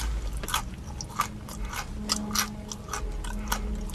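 Close-up chewing of a crisp fried bite, with irregular crunches about two or three times a second.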